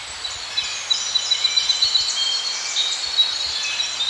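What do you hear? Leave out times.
Several small birds singing and calling at once, with bursts of fast high trills several times over a faint steady background hiss.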